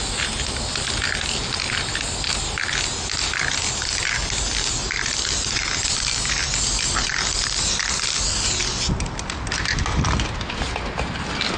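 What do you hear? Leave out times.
Aerosol spray can of black Dang Prime paint hissing as fill-in is sprayed onto a concrete wall, in long passes and quick short bursts with a few brief stops.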